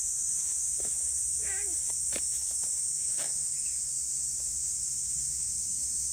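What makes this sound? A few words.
cat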